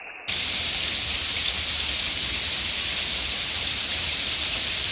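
Precipitation of rain mixed with wet snow falling steadily, as an even hiss. It cuts in abruptly about half a second in, after a faint, muffled stretch.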